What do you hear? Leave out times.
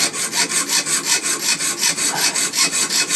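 Junior hacksaw cutting through a thin steel pin rod held in a bench vise.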